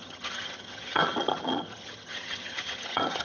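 A ceramic plate clinking against the rim of an earthenware ttukbaegi three times, each a short ringing clink, over the soft rustle of sliced vegetables being pushed off the plate into the pot.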